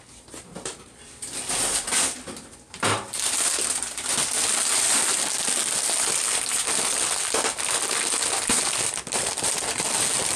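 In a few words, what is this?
plastic bag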